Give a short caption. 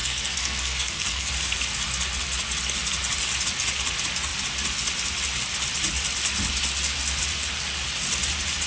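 Chicken pieces sizzling steadily in olive oil in an electric skillet, a dense fine crackle.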